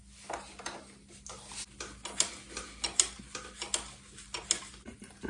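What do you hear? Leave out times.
Gloved hands working on a KTM 990 Adventure's rear brake parts: scattered light clicks and taps.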